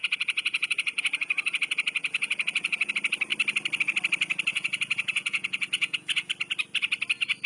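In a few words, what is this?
bulbul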